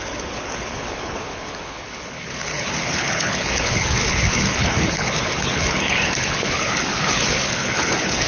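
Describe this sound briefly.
Blizzard ambience: wind rushing over the camera microphone with an even hiss and scattered crackles.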